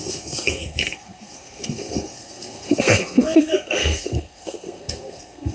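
Young puppies playing: scuffling and scratching on a fleece blanket, with a few short high puppy vocalisations about halfway through.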